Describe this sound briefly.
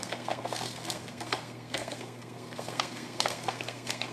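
Clear plastic zip-top bag crinkling and rustling as a hand digs inside it to scoop flour, a dense run of irregular crackles.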